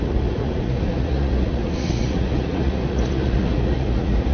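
Empty coal hopper cars of a freight train rolling past: a steady low rumble of wheels on the rails.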